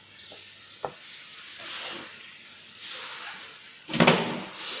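Crayon scratching across paper in short colouring strokes, with a small tap about a second in. About four seconds in comes a much louder, brief knock and rustle.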